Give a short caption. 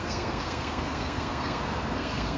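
Ford F-250 pickup engine idling: a steady, even low rumble.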